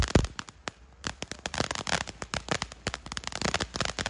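Ground fountain firework spraying sparks with rapid crackling and popping. There is a brief lull about half a second in, then a sharp bang near the end.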